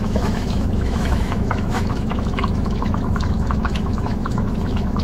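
Oxtail stew simmering in a cast-iron pot: small bubbles popping and crackling in the cooking juices, irregularly throughout, over a faint steady low hum.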